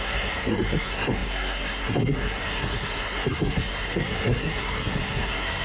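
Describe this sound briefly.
Steady outdoor city background noise with no clear single source.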